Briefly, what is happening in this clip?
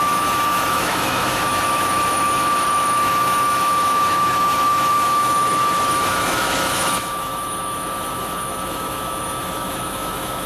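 Turbine helicopters running on the ground with rotors turning: a steady high engine whine over the rotor noise. The loudness steps down and back up a few times.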